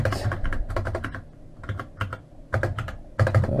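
Typing on a computer keyboard: quick runs of keystrokes with a brief lull about halfway through.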